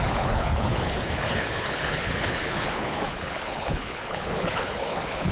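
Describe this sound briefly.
Sea waves washing and splashing against concrete breakwater blocks, with strong wind rumbling on the microphone.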